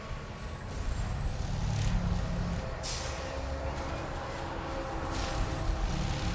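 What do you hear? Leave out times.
Track-tamping machine at work.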